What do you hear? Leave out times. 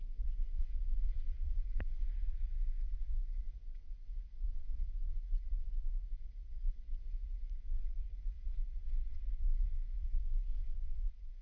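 Skis scraping and clattering on packed snow during a downhill run, over a steady low rumble of wind buffeting the camera microphone.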